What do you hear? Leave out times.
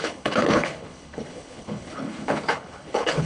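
Electric staple gun shooting staples through folded foam pads into the corners of a wooden canvas stretcher frame: several sharp clacks.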